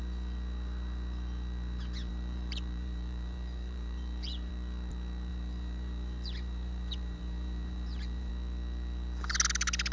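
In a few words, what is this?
sparrow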